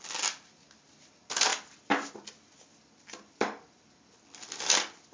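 A deck of oracle cards being shuffled by hand: about six brief rustling strokes at uneven gaps, from a deck that is really not wanting to shuffle.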